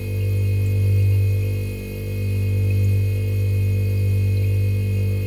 Poznan, Windy Hill district, kitchen - refrigerator
i placed the recorder behind the fridge. nice layers of sounds, different ringing sounds, cracks of the casing, drops and flow of the cooling gas, and wonderful low end drone
Poznań, Poland, 17 April 2012, 22:45